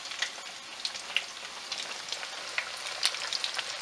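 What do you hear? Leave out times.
Cornmeal-breaded catfish fillets frying in hot oil in a skillet: a steady sizzle with scattered sharp pops.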